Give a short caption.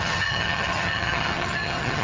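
A train of GE diesel locomotives, led by an ES44C4, approaching and passing close by: engine rumble and wheels on the rails.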